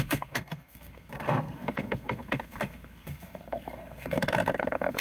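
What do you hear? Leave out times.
Plastic dash trim bezel of a 2013 Chevrolet Sonic clicking and rattling as it is pulled loose from its clips by hand.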